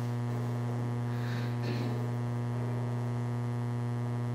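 Steady low electrical mains hum with a faint buzz of evenly spaced overtones, carried by the audio chain.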